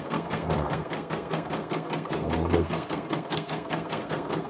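CNY computerized embroidery machine stitching steadily with a fast, even needle rhythm. It is running smoothly again after being repaired from a total jam.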